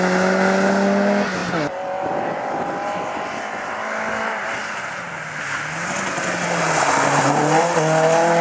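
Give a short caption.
Rally cars, among them Peugeot 205s, driven hard through a corner one after another. Their engines rev up in pitch and drop back at each gear change, with sudden cuts from one car to the next.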